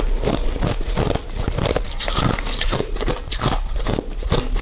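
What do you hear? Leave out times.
A person biting and chewing a mouthful of packed crushed ice.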